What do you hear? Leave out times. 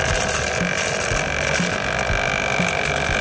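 Small electric gear motor of a homemade model rice-sowing tractor running as the toy drives over soil sowing seed.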